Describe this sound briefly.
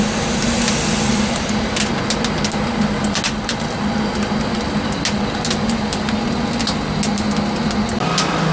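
Oak firewood fire crackling, with scattered sharp pops and snaps over a steady low hum.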